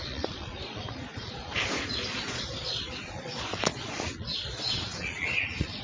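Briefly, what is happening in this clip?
Birds chirping in the background over a quiet outdoor hum.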